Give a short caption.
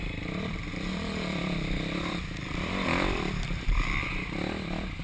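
Dirt bike engine running, heard from an onboard GoPro, its pitch rising and falling with the throttle over rough trail.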